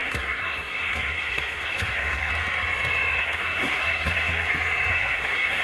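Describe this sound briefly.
HO-scale model diesel locomotive running on the layout's track: a steady whirring whine from its motor and running gear that sweeps down and back up in pitch, with scattered small clicks from the wheels on the rails.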